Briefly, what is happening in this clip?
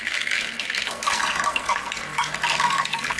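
Steady stream of water splashing and running down plastic marble-run slides and a clear plastic spiral, carrying small plastic balls along.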